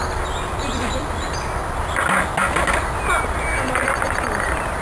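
Skateboard striking the concrete of a skatepark: two sharp clacks about two seconds in, a fraction of a second apart, then a quick rattle of smaller clicks, with faint voices in the background.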